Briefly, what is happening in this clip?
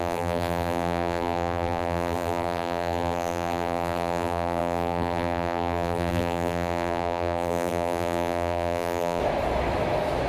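Interior ride noise of a Singapore MRT C751A metro car running at speed through a tunnel: a loud, steady rumble and roar of wheels on rail.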